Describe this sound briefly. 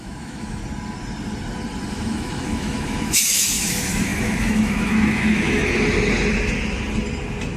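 Passenger train running past a station platform with a steady rumble of wheels and coaches.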